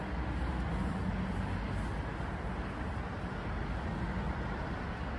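Amtrak Amfleet passenger coaches rolling past as the train pulls out of the station, a steady low rumble of wheels on rail.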